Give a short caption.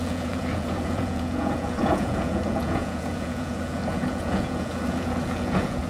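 Hyundai crawler excavator's diesel engine running steadily under load as it digs.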